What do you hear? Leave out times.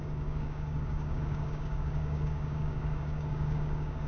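Kenworth road train's diesel engine running steadily under way, with road noise.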